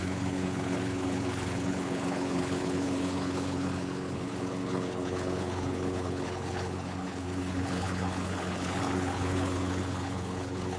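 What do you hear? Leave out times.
Walk-behind lawn mower running steadily as it is pushed across grass, a constant motor hum.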